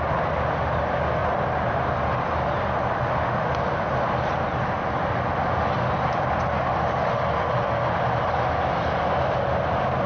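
Steady background noise, a low hum under an even hiss, with no distinct event; it sounds like distant traffic or machinery rather than the ducks.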